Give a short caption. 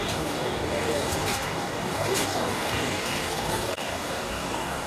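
Steady outdoor traffic noise under the murmur of a crowd talking.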